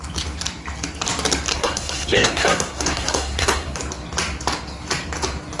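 Kittens playing: their paws and claws make an irregular run of light taps, clicks and scratches on the carpeted scratcher and wooden cat house, with one louder knock about two seconds in. A steady low hum sits underneath.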